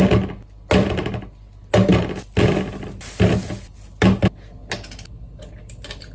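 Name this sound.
food preparation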